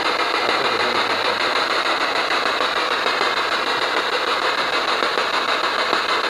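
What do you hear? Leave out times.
Steady hissing noise with no rhythm or breaks.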